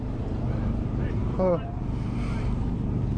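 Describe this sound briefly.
A steady low motor drone with a constant hum underneath, running without a break, with faint voices in the background.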